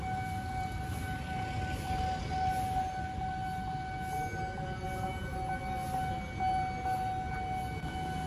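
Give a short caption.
Street traffic rumbling, with a steady high-pitched tone held at one unchanging pitch throughout.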